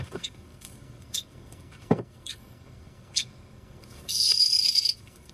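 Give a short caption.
Light clicks and taps of crepe-making at an electric crepe maker, as the thin crepes and the pan are handled.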